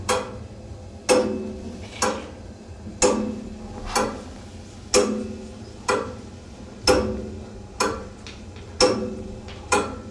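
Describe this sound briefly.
Clock ticking.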